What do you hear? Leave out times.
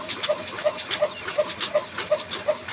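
Super Nafees 22 single-cylinder horizontal diesel engine running steadily with a heavy flywheel.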